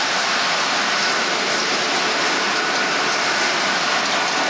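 Jet engines of an Airbus A330-243, Rolls-Royce Trent 700 turbofans, running: a steady rushing noise with a faint high whine.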